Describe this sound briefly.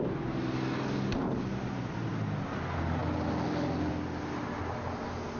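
A motor vehicle passing on the street.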